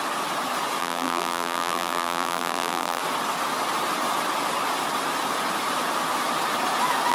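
Steady rainfall: an even hiss with no breaks.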